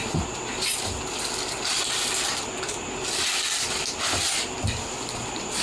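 Bubble wrap and plastic packaging rustling and crinkling in several short bursts as parts are pulled out of a cardboard box, with a couple of soft knocks.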